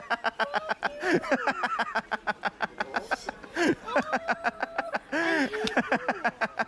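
Loud, prolonged laughter in rapid ha-ha pulses, mixed with a woman's high-pitched exclamations.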